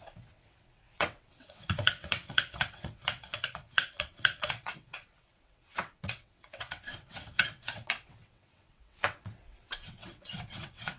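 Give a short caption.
Rolling pin rolling out naan dough on a floured wooden worktop: a quick run of rubbing strokes, stopping briefly a few times.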